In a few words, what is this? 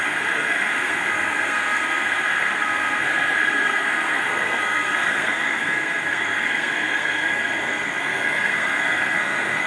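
food processor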